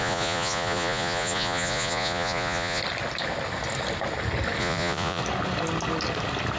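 Small fish deep-frying in hot oil in an aluminium pan: a steady sizzle dotted with small crackles, and one louder pop about four seconds in.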